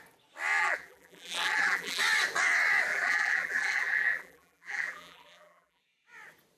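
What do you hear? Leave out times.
House crows cawing: a few single harsh caws.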